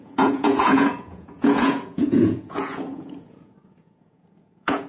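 Metal spoon scraping and clinking against an aluminium pan of thick curry. There are several strokes in the first three seconds and one more short clink near the end.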